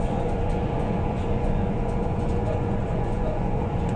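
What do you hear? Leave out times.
Cabin of a BYD K9UB battery-electric bus on the move: steady low road and rolling noise, with a faint, slowly drifting whine from the electric drive.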